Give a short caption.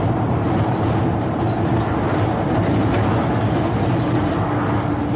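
Alexander Dennis double-decker bus running, heard from the driver's cab: a steady engine and drivetrain hum with a held tone that fades in and out, over road and tyre noise.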